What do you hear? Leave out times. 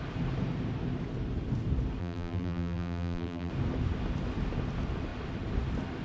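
Steady in-cabin driving noise from a car: engine hum and tyre noise on a wet, snowy road.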